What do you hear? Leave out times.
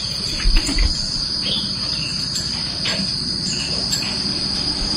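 Steady high-pitched insect chirring, faint.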